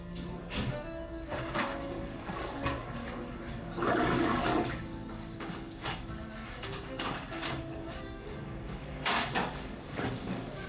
A brief glimpse into the facilities of a nameless bar on 7th Avenue somewhere south of Central Park. Mix pre 3, 2 x beyer Lavaliers.